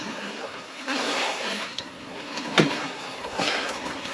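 Water poured from a bowl splashing over a person's head and shoulders, in a few hissing bursts over steady wind and sea noise, with a brief knock about two and a half seconds in.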